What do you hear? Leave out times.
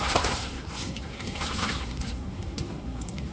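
Water splashing, trickling and dripping as a hand net scoops fish out of a nearly drained pond and water streams back off the mesh.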